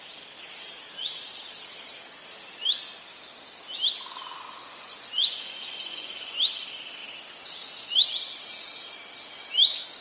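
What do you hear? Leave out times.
Small forest birds calling together: high, quick chirps and trills.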